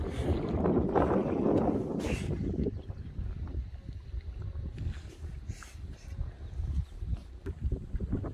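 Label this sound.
wind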